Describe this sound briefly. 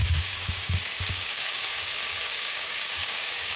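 Raw veal strips sizzling in hot oil in a frying pan, a steady high sizzle.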